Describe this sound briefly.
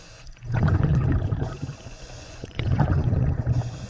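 Scuba diver breathing through a regulator underwater.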